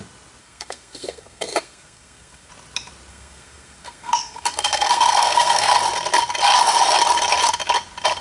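Comandante C40 hand coffee grinder crunching coffee beans as its crank is turned: a dense, gritty crackle that starts about four and a half seconds in and lasts some four seconds. Before it come a few light clicks and one sharp knock as the grinder is loaded and its lid put on.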